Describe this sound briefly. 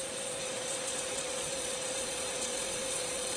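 100 W laser cleaner working over a nickel-aluminium bronze boat propeller caked with marine growth.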